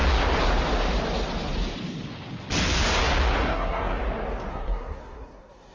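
Two heavy artillery blasts, the second about three seconds in, each a sudden loud boom with a deep rumble that fades away over a few seconds.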